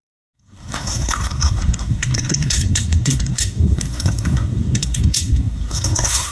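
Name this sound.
rifle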